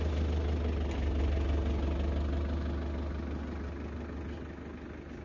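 Small pickup truck's engine running just after starting, as the truck pulls away; a steady low hum that fades gradually, then cuts off abruptly near the end.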